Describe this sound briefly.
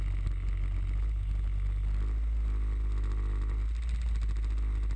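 Suzuki Burgman 650 scooter's parallel-twin engine running steadily under way, with heavy wind rumble on the microphone. The engine note shifts a few times as the scooter's speed changes.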